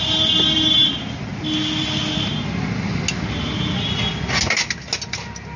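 Sharp metallic clicks of a spanner working a gearbox mounting bolt, one about three seconds in and a quick run a little under five seconds in. Underneath is a steady rumble of vehicle engines.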